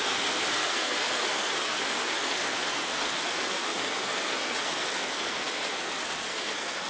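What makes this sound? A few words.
audience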